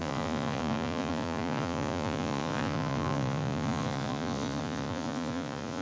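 A motor engine running steadily nearby, a low drone that holds its pitch.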